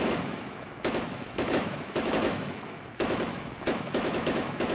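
Gunfire: a string of shots, some about half a second apart and some with longer gaps, each followed by a trailing echo.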